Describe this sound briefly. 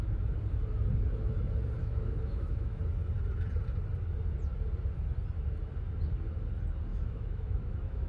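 Steady low jet rumble with a faint engine whine from an Airbus A330 MRTT twin-engine tanker descending on approach to land.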